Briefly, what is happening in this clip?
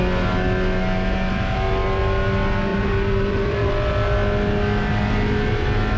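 Spec Miata race car's four-cylinder engine running hard at racing pace.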